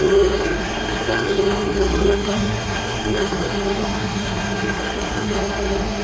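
Steady electrical hum from the powered-on BIQU Legend 3D printer, a low hum with a fainter thin high whine above it and no distinct knocks.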